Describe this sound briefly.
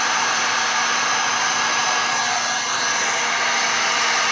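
Heat gun running steadily, its fan blowing hot air over the freshly poured paint and resin.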